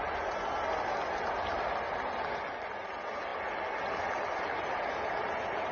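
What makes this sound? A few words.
crowd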